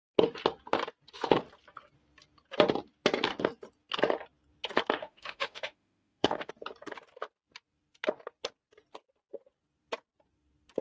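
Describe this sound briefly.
Small hard-plastic toy kitchen pieces clattering and knocking together as they are handled in a plastic basket and set down on a hard floor, in irregular bursts of clicks and rattles with short pauses between.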